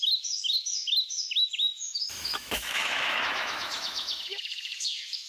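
A bird repeating a quick, descending high chirp, about three calls a second. Around two seconds in, a rush of noise rises to a single sharp crack, the loudest sound, then fades over about two seconds.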